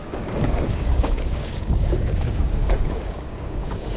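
Strong wind buffeting the microphone and choppy water against a small aluminium boat, a steady low rumble, with a few light knocks.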